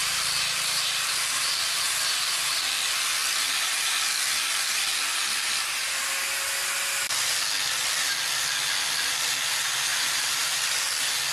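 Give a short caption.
Electric angle grinder fitted with a sanding disc, running and sanding a wooden carving: a continuous hiss of abrasive on wood over the motor's steady whine.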